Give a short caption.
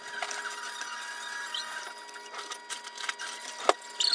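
Hot wood-burning pen tip scratching and sizzling against bare wood as letters are burned in, over a faint steady tone.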